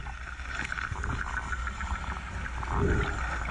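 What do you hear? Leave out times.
Underwater gurgling and rushing of a scuba diver's exhaled bubbles during an ascent, with repeated surges as breaths are let out.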